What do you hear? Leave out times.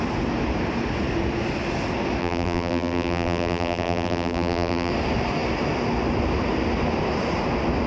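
Tokaido Shinkansen N700-series bullet train pulling out of the platform and gathering speed, the steady running noise of its cars and wheels on the rails as they pass close by.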